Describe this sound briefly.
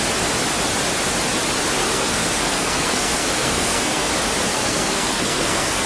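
Waterfall plunging into a pool.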